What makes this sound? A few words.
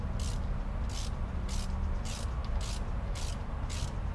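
ratchet wrench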